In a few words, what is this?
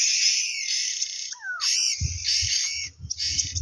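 wildlife chorus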